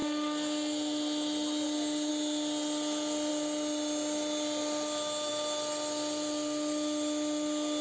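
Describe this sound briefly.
CNC router spindle running at a steady whine while its bit mills grooves into a wooden door panel, with a rough cutting noise of the bit chewing through the wood under the tone.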